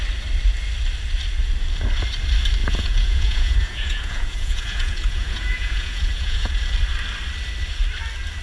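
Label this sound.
skiing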